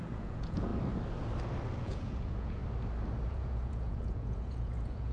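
Carrier rooftop HVAC unit running beside the listener with a steady low hum, while water is poured from a plastic bottle into its PVC condensate drain trap.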